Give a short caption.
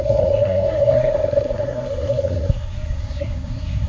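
Caged alimokon (white-eared brown doves) kept as decoy birds, calling.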